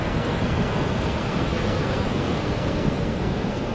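Steady wash of ocean surf and wind, an even noise with no distinct events.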